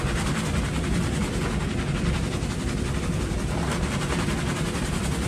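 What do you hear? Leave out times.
Hands scrubbing a foamy, shampoo-lathered scalp.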